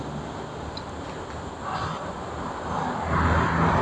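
A distant engine's low, steady hum under outdoor background noise, growing louder over the last second or so.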